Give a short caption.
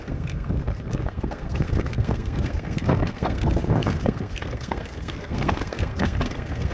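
Mondraker Crafty electric mountain bike riding over a rocky trail: tyres on stone with the bike's chain, frame and suspension rattling in quick, irregular knocks.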